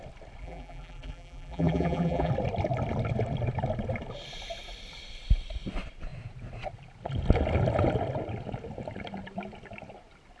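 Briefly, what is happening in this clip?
Scuba diver breathing through a regulator underwater. Long rumbling bubble exhalations alternate with short hissing inhalations, about four breaths in a slow, even rhythm.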